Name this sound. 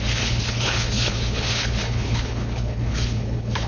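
paper napkin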